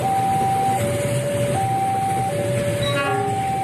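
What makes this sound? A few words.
level crossing alarm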